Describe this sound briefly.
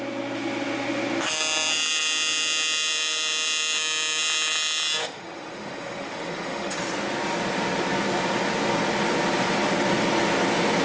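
TIG welder laying a test bead on a cast pot-metal bracket.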